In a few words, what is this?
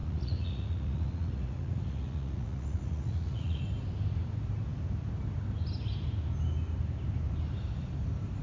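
bird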